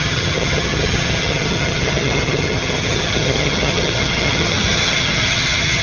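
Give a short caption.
Helicopter in low flight, heard close up from a camera on its fuselage.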